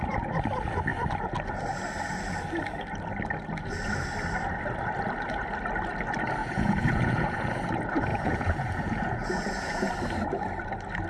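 Underwater sound picked up by a diver's camera: scuba exhaust bubbles gurgling from regulators, with four bursts of bubble hiss about two seconds apart over a continuous low rumble and a faint steady hum.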